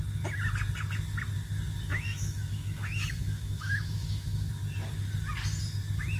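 Young white domestic duck peeping and squawking in short calls that rise and fall in pitch, scattered irregularly, over a loud steady low rumble.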